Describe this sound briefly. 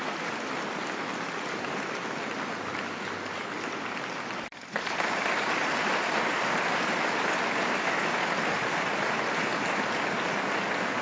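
Dense, steady applause from a crowd, many hands clapping at once.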